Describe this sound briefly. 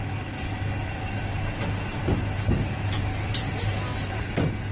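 Heavy cleaver chopping braised goose wings on a thick round wooden chopping block.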